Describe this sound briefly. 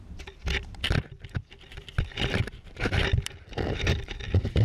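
A camera lowered down a rock-walled well shaft, knocking and scraping against the stone sides.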